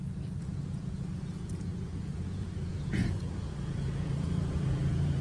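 Low steady hum of a motor engine, getting louder in the second half, with one short sharp sound about three seconds in.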